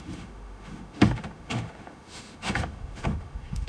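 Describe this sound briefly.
Plastic engine undertray being pushed up into place by hand: a run of sharp knocks and clicks as the panel bumps and seats against the car's underbody.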